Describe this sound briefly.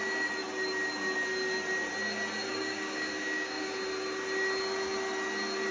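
Oreck XL upright vacuum cleaner running on carpet, with a steady high motor whine over crunchy suction noise. The level swells slightly as it is pushed back and forth.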